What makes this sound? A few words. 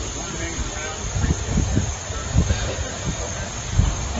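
wind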